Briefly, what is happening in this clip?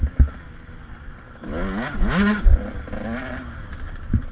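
Dirt bike engine revving up and down under hard riding, with frequent knocks and clatter as the bike jolts over rough ground and rocks, and a heavy low rumble of wind on the microphone.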